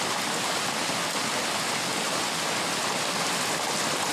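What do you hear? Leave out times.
Heavy rain falling steadily on a garden lawn and a wet patio, with scattered sharp taps from drops striking things close by.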